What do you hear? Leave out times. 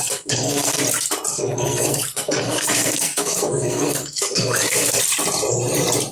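Electrolux LM08 top-loading washing machine in its wash cycle.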